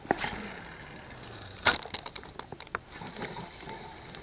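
Fishing rod and reel in a cast and retrieve: a click, line hissing out for about a second and a half, a sharp snap, then irregular clicking and ticking of the reel as the lure is wound in.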